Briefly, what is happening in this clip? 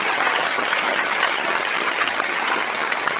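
Large audience applauding.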